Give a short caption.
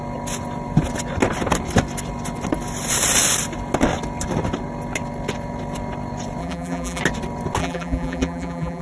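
Knife cutting raw chicken breasts on a plastic cutting board: scattered light taps and clicks, with a few short hissing rustles and a faint steady hum underneath.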